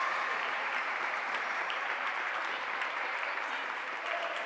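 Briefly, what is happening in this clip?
Spectators applauding at a youth basketball game, steady clapping that slowly eases off.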